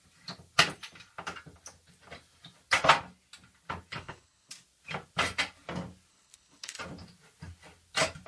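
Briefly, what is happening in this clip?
Pallet-wood frame and boards knocking and clattering against a wooden workbench as they are handled and positioned: irregular sharp knocks and thuds, some in quick clusters, with short pauses between.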